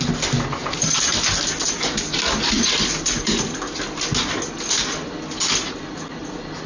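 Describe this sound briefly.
Corgi-husky mix dog whining, with clicking and high metallic jingling as it moves.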